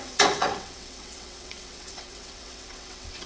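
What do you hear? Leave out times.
Cooking utensils knocking and scraping against pans and dishes at a stove.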